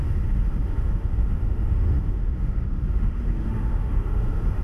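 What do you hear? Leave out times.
Kawasaki Ninja RR 150's single-cylinder two-stroke engine running through an Eighty Racing aftermarket exhaust.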